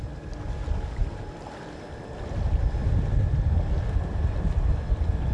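Wind rumbling on the microphone over the faint steady hum of Sleipner Side-Power electric thrusters pushing a sailboat sideways; the wind noise grows louder about two and a half seconds in.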